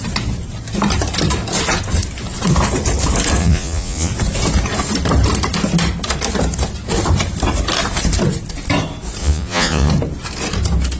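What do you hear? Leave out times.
Irregular rustles, scrapes and knocks from Belgian Giant White rabbits moving about on straw in a wooden hutch. Fur brushes right against the microphone.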